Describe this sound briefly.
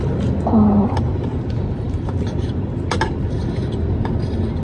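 Knife and fork scraping and clinking against a ceramic plate while sawing through a grilled pork belly, with a handful of sharp clinks spread through.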